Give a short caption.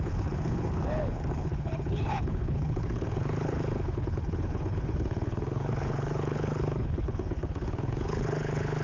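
Modified Predator 212 single-cylinder four-stroke engine on a mini bike, running loud under way, its pitch rising and falling several times with the throttle.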